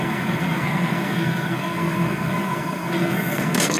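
A steady mechanical hum, then near the end a short burst of knocks and clatter as the winged toy pig crashes into a small wall of plastic toy bricks and knocks it down.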